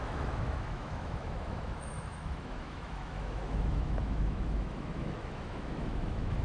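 Street traffic noise with a heavy, continuous low rumble, rising and falling a little, and a brief high squeak about two seconds in.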